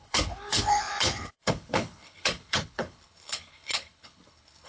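A run of sharp knocks of blows striking something hard, about two a second and unevenly spaced, with a brief pitched cry near the start.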